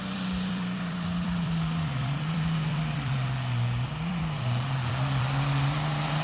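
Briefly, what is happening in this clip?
International Harvester pulling tractor's diesel engine running hard under load as it drags the sled.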